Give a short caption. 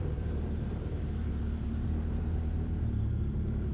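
Honda Talon X side-by-side's parallel-twin engine running steadily as it drives the trail.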